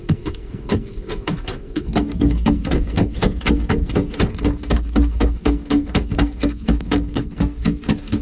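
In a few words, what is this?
digging hoe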